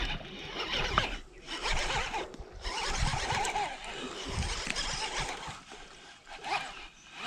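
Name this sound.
fishing reel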